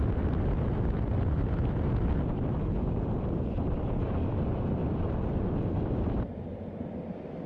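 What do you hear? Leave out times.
Wind rushing over the microphone of a camera mounted on an electric scooter at full speed.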